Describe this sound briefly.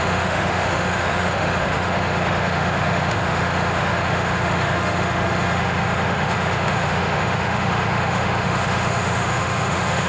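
Diesel engine of a heavy tracked dozer vehicle running as the machine drives and works over earth.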